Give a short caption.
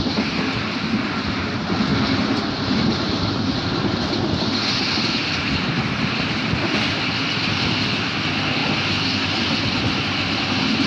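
Passenger train running at speed, heard from inside a coach: a steady, unbroken noise of the wheels on the rails.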